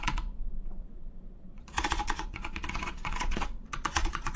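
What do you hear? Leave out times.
Typing on a computer keyboard.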